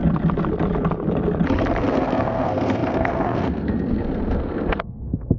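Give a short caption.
Many glass marbles rolling and clattering down marble-run tracks, a dense continuous rolling rumble.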